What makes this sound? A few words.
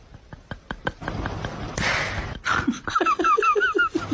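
human voice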